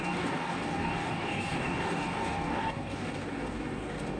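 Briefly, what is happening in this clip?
International 3588 2+2 tractor's six-cylinder turbo-diesel engine running steadily under load while pulling a disk, heard from inside the cab.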